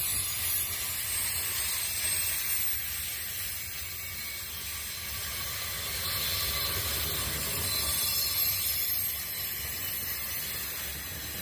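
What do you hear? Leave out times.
Freight hopper wagons rolling past on the rails in a steady run, wheels and bogies rumbling, with a thin high-pitched squeal from the wheels that comes and goes.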